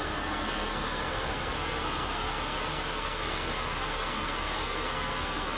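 Heavy rotator tow truck's diesel engine running steadily, powering the hydraulics as the boom is reached out and swung.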